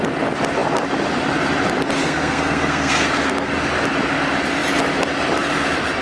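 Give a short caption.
Freight train's boxcars and tank cars rolling past close by, wheels clicking steadily over the rail joints.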